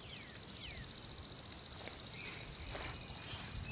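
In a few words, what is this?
insects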